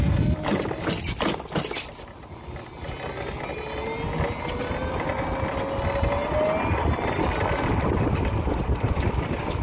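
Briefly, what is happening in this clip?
Rear hub motor of a Boom BD578Z electric motorcycle whining, the pitch rising steadily as the bike speeds up, over a low rumble.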